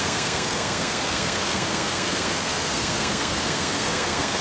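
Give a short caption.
Small waterfall pouring over boulders into a rocky pool: a steady, unbroken rush of falling and splashing water.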